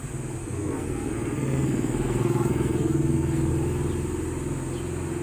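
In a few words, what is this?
motorcycle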